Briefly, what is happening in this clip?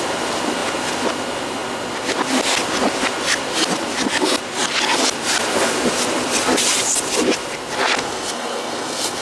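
Irregular sharp taps and scuffs of feet stepping and shifting on the floor, with a few louder knocks, over a steady background hiss.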